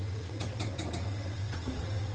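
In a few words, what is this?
bowl and pot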